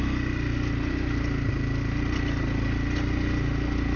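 Motocross bike's engine running steadily at low revs, with no revving up or down.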